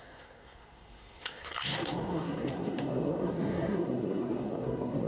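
Handheld gas torch clicking as it is lit, about one and a half seconds in, then the steady hiss of its flame.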